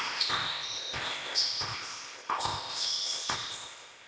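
Basketball bouncing and shoes squeaking on a hardwood gym floor during play. There are five or so sharp thuds, each echoing in the large hall, and high squeaks come and go.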